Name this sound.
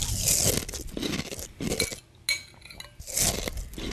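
chewing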